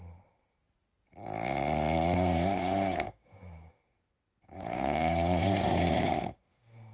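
Small short-haired dog asleep on its back, snoring: two long snores of about two seconds each, with short, quieter breaths between them.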